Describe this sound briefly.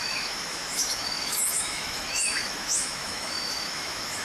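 Birds chirping with many short, quick calls, over a steady fast-pulsing insect trill, like a cricket: a natural woodland ambience.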